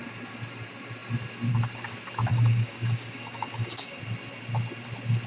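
Computer keyboard typing: a run of quick, irregular key clicks.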